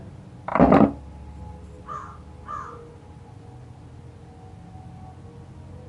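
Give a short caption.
Crow cawing.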